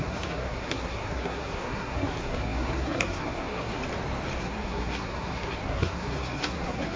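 Steady rain falling, with a low rumble under it, and scattered small clicks and smacks of bare-hand eating of rice and fish.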